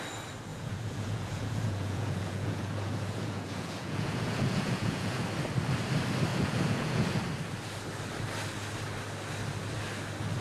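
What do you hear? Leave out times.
Wind buffeting the microphone over water rushing past a boat under way.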